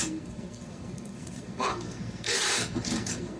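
Heavy thread being drawn by hand through a leather doll shoe and the eye of a button, in three short pulls; the longest comes about two and a half seconds in.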